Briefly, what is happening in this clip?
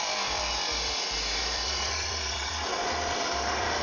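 Abrasive chop saw (metal cut-off saw) running and grinding through a steel rectangular hollow-section tube.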